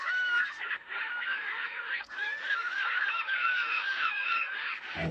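A flock of silver gulls squawking, many short harsh calls overlapping; the chorus starts and stops abruptly.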